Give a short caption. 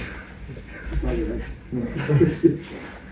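Mostly quiet speech in a small room, with a low rumble under it.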